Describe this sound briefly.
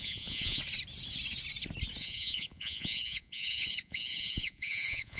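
Kestrel chicks begging as an adult lands in the nest box with a flutter of wings.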